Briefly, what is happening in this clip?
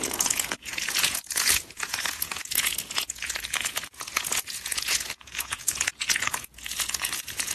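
Hands squeezing and kneading crunchy slime packed with beads and polymer clay fruit slices: dense, irregular crunching and crackling from press after press, with a few brief breaks.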